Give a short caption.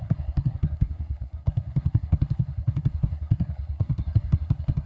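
Old British single-cylinder motorcycle engine running close by, with a rapid, even, low thudding exhaust beat.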